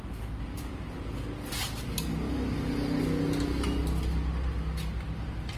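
A few sharp metallic clicks of a spanner working on the fuel-line fittings of a diesel tractor engine, over a steady low hum.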